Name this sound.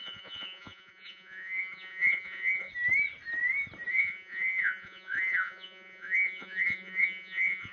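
bird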